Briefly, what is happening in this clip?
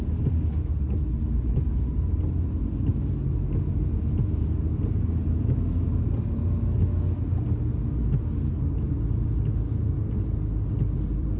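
Steady low rumble of a car driving on a wet road, heard from inside the cabin.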